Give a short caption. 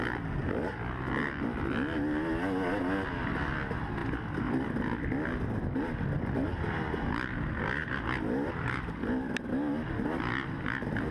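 Motocross bike engine revving hard and falling back again and again as it is ridden around the track, its pitch sweeping up and down, with scattered short knocks and clatter.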